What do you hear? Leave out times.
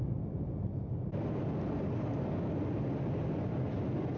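Steady roar of a jet airliner's engines and airflow heard inside the cabin at cruise.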